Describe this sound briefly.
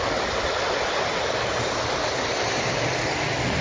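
Steady rushing of a rocky mountain stream.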